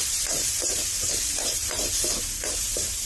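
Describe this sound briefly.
Metal ladle stirring and scraping tomato masala in a metal kadhai over steady oil sizzle.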